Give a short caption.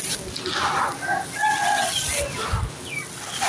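Dry gritty sand-cement with small stones crumbling and trickling through the hands in several grainy pours.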